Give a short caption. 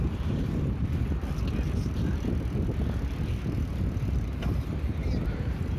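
Bicycle rolling along a paving-tile path: a steady low rumble of the tyres over the tiles, mixed with wind buffeting the microphone, with a couple of faint clicks from small bumps.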